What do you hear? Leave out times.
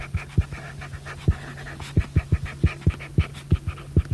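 Stylus tip tapping on a tablet's glass screen while handwriting Korean, a quick irregular run of short taps in clusters, one per pen stroke, over a steady low hum.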